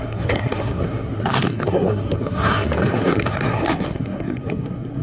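Handling noise of a camcorder rubbing against a surface: irregular scraping and crackling, with three louder scuffs about a second and a half, just under three seconds and about four seconds in.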